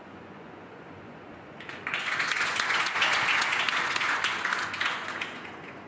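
Audience clapping in an auditorium. A burst of applause starts about one and a half seconds in, lasts about three seconds and fades away, with low room noise before and after.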